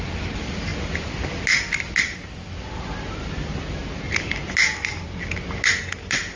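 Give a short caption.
Sharp clicks in three quick clusters of about three each.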